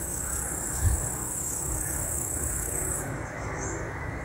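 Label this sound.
insect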